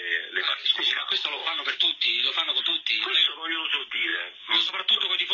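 Speech only: men talking back and forth in a radio phone conversation, with the thin, narrow sound of a telephone line.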